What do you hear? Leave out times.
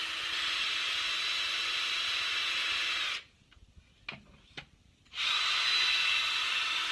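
Power drill spinning a "Spin It Off" magnetic black-sand separator wand over black sand.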